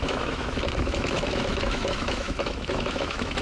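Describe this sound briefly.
Electric mountain bike riding down a dirt forest trail: Maxxis Minion knobby tyres rolling over the ground with a continuous, irregular clatter of small knocks and rattles from the bike as it bumps along.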